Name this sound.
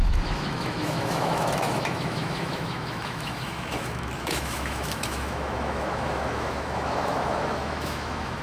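bicycle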